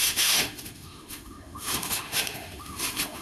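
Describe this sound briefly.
Dry corn husks being torn and stripped from an ear of corn by hand: irregular tearing and rustling.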